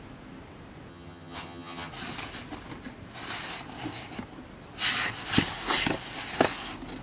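Paper pages of a paperback book rustling as a hand turns a page and then presses the new spread flat. The faint, dry rustling starts about one and a half seconds in, and the loudest crinkles and a few sharp ticks come near the end.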